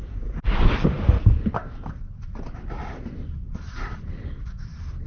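Knocks and scraping of a gloved hand working a filter on a John Deere tractor's engine, with a quick cluster of sharp knocks about half a second in, the loudest two close together, then fainter rustling and scraping.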